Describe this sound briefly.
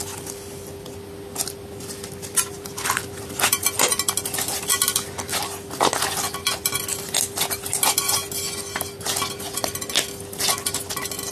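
Slime being worked and mixed with add-ins in a glass tray: an irregular string of small clicks, crackles and clinks.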